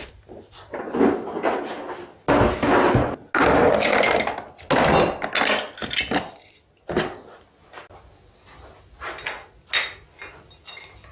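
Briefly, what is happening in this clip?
Plastic tool cases and tools being rummaged and handled.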